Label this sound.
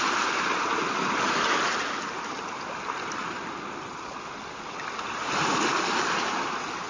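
ocean waves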